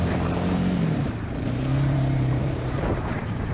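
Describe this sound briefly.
Off-road vehicle engine driving through soft dune sand, its pitch rising and falling again and again as the throttle changes, over a constant rush of noise.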